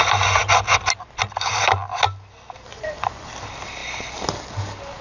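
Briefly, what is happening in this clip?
Leaves, twigs and a leaf ghillie suit rustling and crackling as someone shifts through dense undergrowth.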